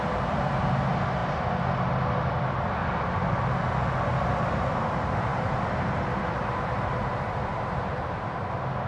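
Steady mechanical drone with a low hum and a few held tones, like engine or road noise, easing off slightly toward the end.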